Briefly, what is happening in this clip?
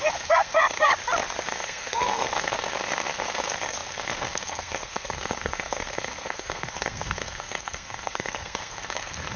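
Steady rain falling, a continuous even hiss. A person's voice cuts in briefly a few times.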